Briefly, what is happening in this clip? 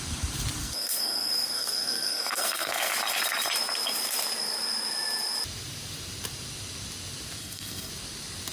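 Stones knocking together as they are picked off a pebble bed and dropped into a woven bamboo basket: scattered sharp clacks.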